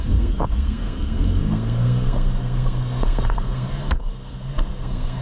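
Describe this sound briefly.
Jet ski engine running under throttle, its pitch sweeping up and holding high several times as it accelerates, over a heavy low rumble with frequent sharp knocks.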